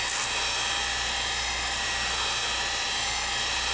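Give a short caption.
Wagner electric heat gun running steadily, its fan blowing hot air with a steady whine, while it heats the screen adhesive. A few faint ticks.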